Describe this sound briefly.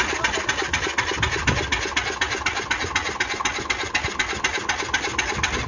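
COLO two-cylinder stationary diesel engine running steadily, with a fast, even beat of firing strokes.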